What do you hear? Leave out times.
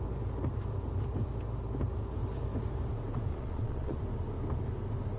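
Steady low rumble of typhoon wind buffeting the microphone, mixed with the rush of floodwater.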